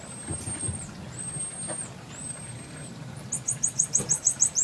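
Common marmosets calling: three long, high, whistled phee calls about a second apart, then near the end a fast run of about ten short chirps, a twitter, at roughly seven a second.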